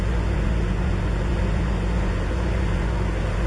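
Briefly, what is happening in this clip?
John Deere 410G backhoe loader's four-cylinder diesel engine running steadily, with a low, even drone.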